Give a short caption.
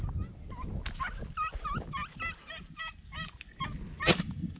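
Red-legged partridge calling.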